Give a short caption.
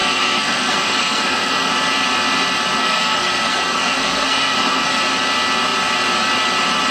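CNC milling machine with an end mill cutting cast iron: a steady cutting noise with several high held tones.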